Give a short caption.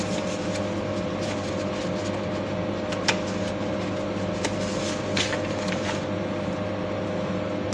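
Steady low hum of ship's machinery aboard an LPG carrier, with a few scattered sharp clicks and taps.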